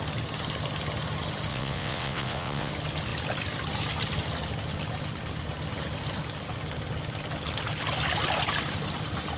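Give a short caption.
Harbour water lapping and sloshing over a steady low drone from a boat engine.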